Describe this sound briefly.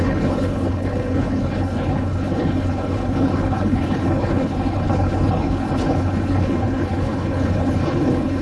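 Massey Ferguson 383 diesel tractor engine running at a steady speed while the tractor mows pasture with a rotary cutter (bush hog).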